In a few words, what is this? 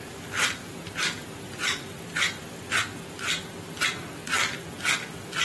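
match strike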